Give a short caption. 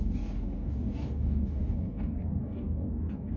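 Chewing of a crunchy fried chicken sandwich: faint, irregular crunches over a steady low hum.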